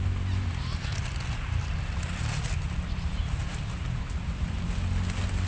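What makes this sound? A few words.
leaf rustling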